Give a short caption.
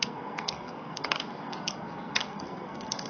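Shell of a boiled balut (duck egg) being cracked and picked off by fingertips: about a dozen light, sharp clicks and crackles at irregular intervals.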